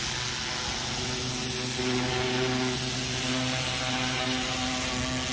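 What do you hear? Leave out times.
Pressure washer running steadily, its motor humming under the hiss of the water jet spraying the brick.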